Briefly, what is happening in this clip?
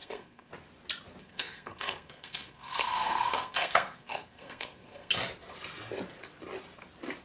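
Close-miked eating: chewing and crisp bites of cucumber with rice, and fingers working rice on a plate, with many short clicks and taps against the dishes.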